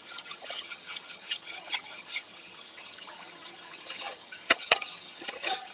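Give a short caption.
Cooking utensils clinking and scraping against a pot.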